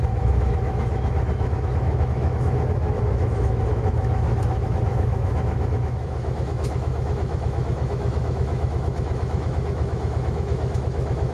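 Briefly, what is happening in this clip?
Boat engine running steadily with a low, even rumble.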